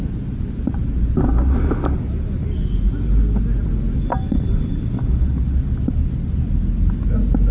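Wind buffeting an action camera's microphone, giving a low, uneven rumble, with a handful of single sharp taps and knocks scattered through it.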